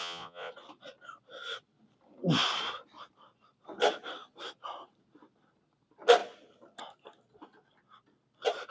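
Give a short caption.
A man breathing hard and forcefully through a set on a leg machine.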